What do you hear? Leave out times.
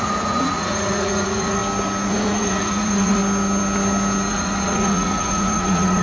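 Motor and propeller of a small foam RC delta-wing plane, droning steadily at high throttle, its pitch dipping and coming back up several times as the throttle is eased and reapplied.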